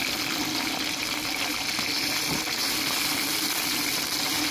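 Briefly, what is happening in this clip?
Food sizzling, in separate shots.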